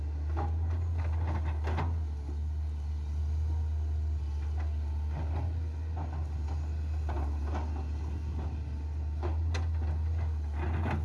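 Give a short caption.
Matador ME220 crawler excavator's diesel engine running under load, a steady low drone. Over it come frequent irregular sharp cracks and snaps as the bucket tears through dry brush.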